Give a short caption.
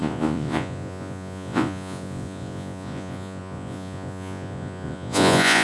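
Vision electric blender's motor running in three bursts.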